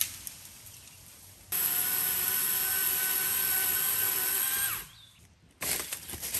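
Chainsaw cutting into a felled tree trunk. It starts about one and a half seconds in, runs at a steady pitch for about three seconds, then winds down and stops.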